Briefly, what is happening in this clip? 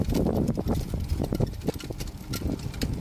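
Sacco Cart dog rig rolling fast over asphalt behind two running dogs: a steady rumble of the wheels on the road, with many small rattles and clicks from the cart's metal frame.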